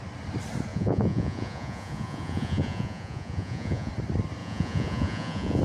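Electric multiple unit passing close at speed: steady rolling rumble of wheels on the rails, with louder swells about half a second in and near the end.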